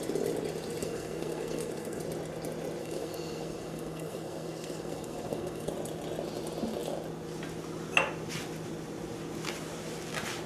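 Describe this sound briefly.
Water poured from a stovetop tea kettle into a ceramic mug.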